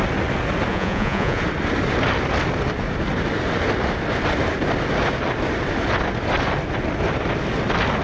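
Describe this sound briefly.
Loud, steady wind buffeting the microphone of a camera mounted outside a moving vehicle, with road noise underneath.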